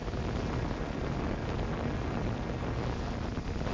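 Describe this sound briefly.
3DR Solo quadcopter's motors and propellers whirring steadily, picked up by the camera on the drone itself and mixed with heavy wind noise on the microphone.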